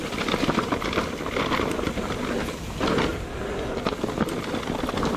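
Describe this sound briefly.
Mountain bike rolling over a rough trail: irregular clicks and knocks from the bike rattling over the ground, over a steady rumble of tyre and wind noise.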